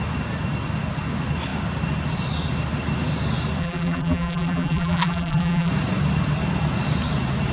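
A steady low motor drone with a thin, steady high whine above it, and a single sharp click a little past halfway.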